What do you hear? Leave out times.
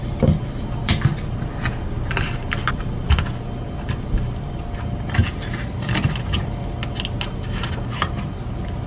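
Metal fork clinking and scraping against a glass bowl while mashing hard-boiled eggs.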